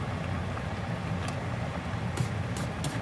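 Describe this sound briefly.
Tomato-based pork stew simmering in a stainless steel pot over a steady low hum, with a few sharp clinks of a bowl and a metal slotted spoon against the pot as peppers are tipped in and stirred.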